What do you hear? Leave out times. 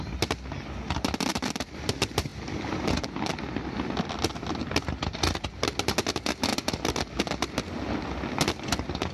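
Fireworks display.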